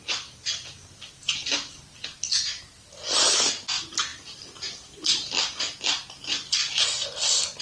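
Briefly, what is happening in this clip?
Close-miked chewing and wet mouth sounds of a person eating rice and fish curry by hand: many short smacks and clicks at an uneven pace, with a few longer, louder wet smears.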